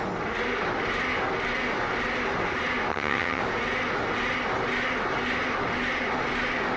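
Detroit Diesel 1-71 single-cylinder two-stroke diesel being cranked over on a cold start without ether, a loud steady run with a regular pulse that starts and stops abruptly.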